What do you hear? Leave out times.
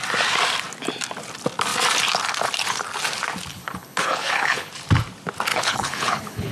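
Raw chicken pieces and sliced onions being tossed and worked by hand and with a spoon in a plastic bowl.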